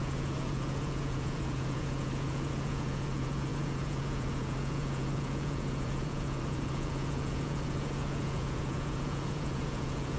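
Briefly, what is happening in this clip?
Helicopter in flight: a loud, steady drone of rotor and engine, with a strong constant low hum under an even wash of noise.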